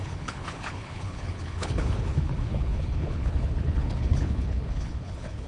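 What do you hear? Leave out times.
Many hooves galloping and clattering on pavement, a running herd of deer.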